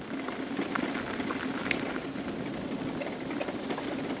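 Mobility scooter rolling along a gravel road: a steady crunch of tyres on loose gravel with a low motor hum underneath.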